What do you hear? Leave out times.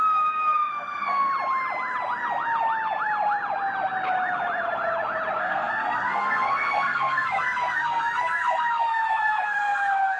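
Fire truck sirens: a slow wail that glides down.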